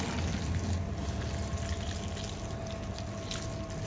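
Tender roasted meat being torn and shredded by hand in rubber gloves: soft, wet squishing and faint crackles over a steady low hum.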